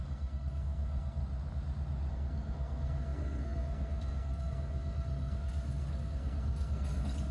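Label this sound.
diesel locomotive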